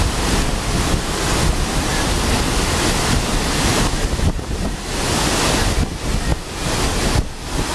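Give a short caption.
Iguazu Falls: a massive waterfall's water plunging into its chasm in a dense, steady rush, with wind buffeting the microphone.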